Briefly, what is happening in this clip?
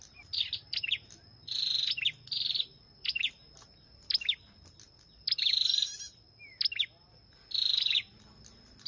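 Ashy tailorbird calling.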